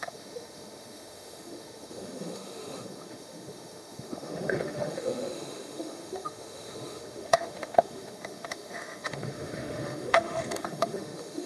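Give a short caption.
Underwater scuba breathing.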